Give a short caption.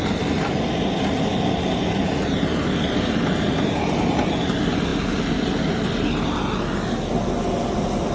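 Hose-fed gas blowtorch burning with a steady rushing noise as its flame is played over the idol's base.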